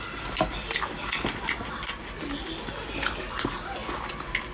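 Close-miked chewing of soft red-braised pork belly: a string of short, wet mouth clicks and lip smacks at an uneven pace.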